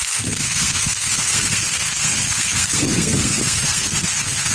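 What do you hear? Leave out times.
Heavy rain pouring as a steady hiss.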